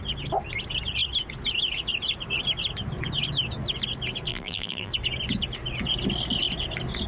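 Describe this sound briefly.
Aseel chicks peeping nonstop, a dense chorus of short, high chirps, with a hen's low clucking beneath.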